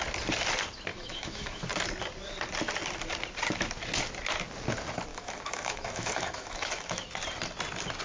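Plastic baling straps clicking and rubbing as strap ends are hard-folded and tucked under the weave of a woven basket: irregular sharp clicks, the loudest about four seconds in.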